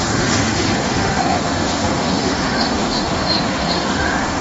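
Small birds chirping over a steady soft hiss of outdoor background noise.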